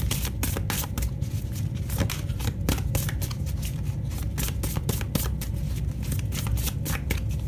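Oracle card deck being shuffled by hand: a continuous run of quick, crisp card clicks, several a second.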